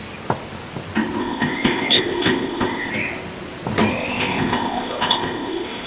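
A pair of budgerigars twittering softly, with short high chirps and warbling squeaks from about a second in, and a few faint clicks.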